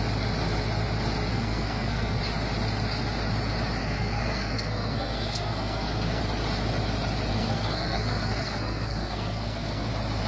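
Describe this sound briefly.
Punni multi-crop combine harvester running at work while cutting standing wheat: a loud, steady drone of its engine and threshing machinery.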